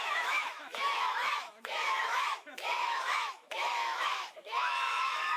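A group of children shouting together in a rhythmic chant, one shout about every second, six times over.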